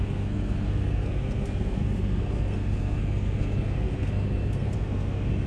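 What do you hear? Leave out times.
John Deere tractor's engine running steadily under load while mowing hay, heard from inside the cab.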